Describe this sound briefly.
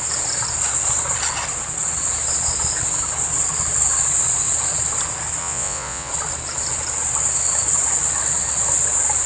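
Steady high-pitched chorus of insects.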